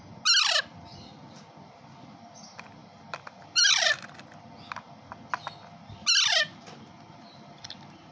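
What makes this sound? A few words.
parakeet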